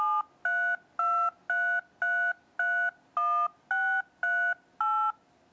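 Smartphone speaker playing eleven DTMF touch-tones, about two a second, dialing the number 1-732-333-1638 into the microphone of a landline handset. Each beep is a steady two-note tone.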